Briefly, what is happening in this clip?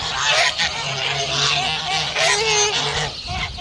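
A flock of white and grey domestic geese honking, with many short, overlapping calls throughout.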